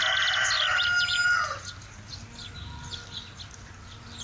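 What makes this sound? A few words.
rooster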